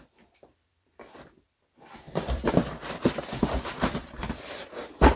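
Large cardboard shipping box being handled and its flaps pulled open: a run of scrapes, rustles and knocks starting about one and a half seconds in, with one loud thump near the end.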